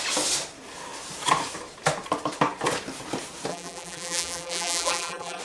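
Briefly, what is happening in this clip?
Cardboard box and packing material rustling and scraping as items are pulled out of it by hand, with scattered light knocks and clicks.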